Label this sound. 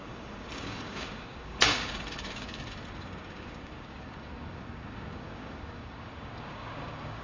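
metal gate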